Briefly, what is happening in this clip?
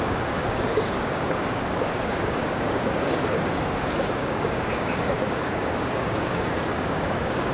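Steady hiss of rain falling in a wet forest, with many short, thin, high bird calls scattered through it.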